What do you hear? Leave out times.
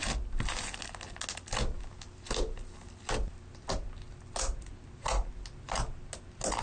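Thick slime squished, poked and stretched by hand, giving a run of sharp pops and crackling clicks as air pockets burst.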